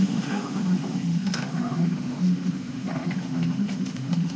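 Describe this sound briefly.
Metal spatula scraping and clicking against a wok of frying meat.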